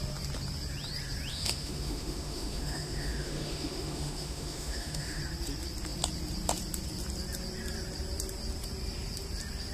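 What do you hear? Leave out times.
Steady high-pitched drone of insects.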